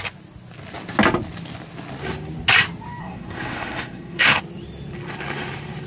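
A long-handled hoe scraping and scooping loose soil off a packed earth floor: three sharp scrapes about a second and a half apart, with lighter scuffs between, as the soil is shovelled into a plastic feed sack.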